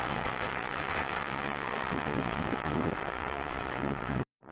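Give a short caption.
Boeing 787 jet engines at high power during a takeoff roll: a loud, steady jet roar.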